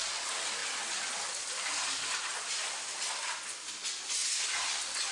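Aerosol can of brake cleaner spraying onto a car's rear bumper in a long, continuous hiss, louder for a moment about four and a half seconds in.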